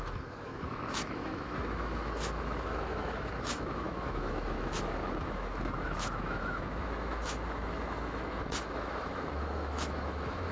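Riding a motorcycle along a street: wind rushing over the camera microphone, with road and engine noise underneath. A faint sharp tick repeats about every second and a quarter.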